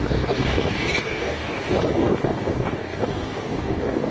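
Outdoor street ambience: wind buffeting the microphone, with a low rumble in the first second, over the noise of nearby traffic.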